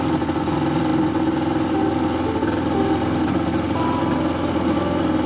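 Boat's outboard motor running steadily under way, with the churn of the wake.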